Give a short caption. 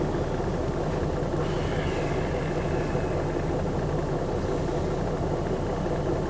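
Coach bus engine running steadily, heard from inside the passenger cabin.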